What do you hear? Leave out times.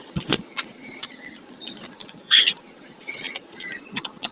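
Footsteps crunching on a dry, stony dirt footpath, with soft rustling in between and three sharper cracks spread through.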